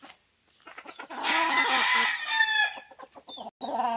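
A native chicken rooster crowing once, starting about one and a half seconds in and falling away near the end, with chickens clucking around the coop.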